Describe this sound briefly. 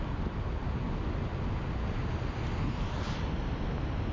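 Car driving on wet roads in the rain: a steady low rumble and the hiss of tyres on water, with wind noise.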